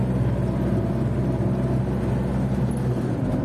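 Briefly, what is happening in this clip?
Belarus tractor's diesel engine running steadily under ploughing load, heard from inside the cab.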